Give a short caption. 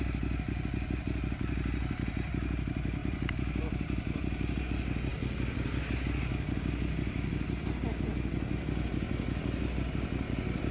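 Ducati motorcycle with a Termignoni exhaust idling steadily with a deep, even rumble while stopped.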